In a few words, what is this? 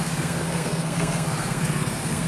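tractor engine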